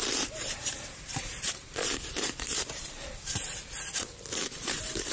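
Shovel digging in hard ground: irregular scraping and crunching of soil, with several sharp knocks.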